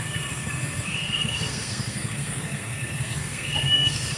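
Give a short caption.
Cicadas buzzing steadily at a high pitch.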